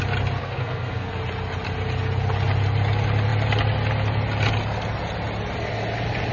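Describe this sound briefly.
Golf cart driving along, heard from the seat: a steady low drone from its motor and drivetrain with a faint whine above it that drifts a little in pitch. The drone drops away briefly a few times, as when the pedal is eased.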